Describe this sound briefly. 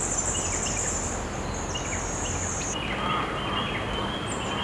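Swift parrots calling in a eucalyptus canopy.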